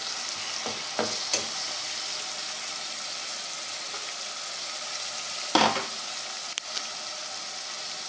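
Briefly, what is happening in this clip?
Chopped tomatoes sizzling in hot oil with browned onion and garlic in a metal pot while a metal spoon stirs, scraping and knocking against the pot.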